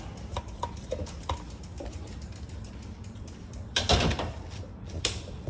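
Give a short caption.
Scattered knocks, clicks and rattles as a bicycle is wheeled indoors through a doorway, over a low steady hum.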